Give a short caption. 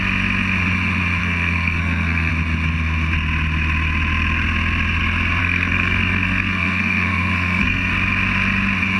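Onboard sound of a YCF 125cc four-stroke pit bike's single-cylinder engine running on track.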